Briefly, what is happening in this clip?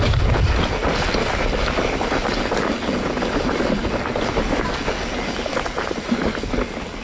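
A mountain bike ridden over rough ground: wind rumbling on the microphone, with a dense clatter of tyres and bike over the trail.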